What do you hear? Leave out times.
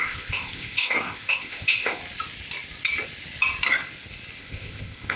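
Steel ladle stirring onion pieces in hot oil in a pressure cooker, scraping and clinking against the pot over a steady sizzle. The strokes come thick and fast.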